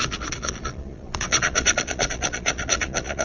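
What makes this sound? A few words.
scratch-off ticket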